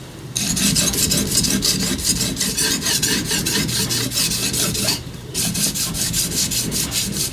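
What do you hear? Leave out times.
Yanagiba blade rubbed back and forth with its flat back side on a medium-grit whetstone, a rapid scraping rasp of steel on stone in runs of strokes with short pauses between them; the stage of refreshing the uraoshi, the narrow flat band on the back.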